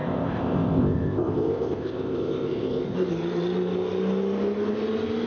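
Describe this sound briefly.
Historic race car engine under hard acceleration.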